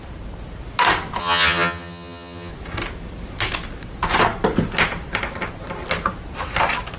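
Earbuds, a bag of ear tips and packaging being handled and set down on a wooden desk: a scatter of light knocks, clicks and rustles, the sharpest about half a second in.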